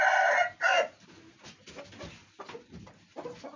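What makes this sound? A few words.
rooster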